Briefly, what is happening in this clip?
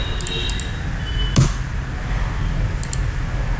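Light computer mouse clicks scattered through the stretch.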